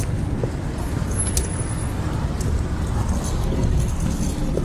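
City street traffic: cars running past on the road, a steady low rumble.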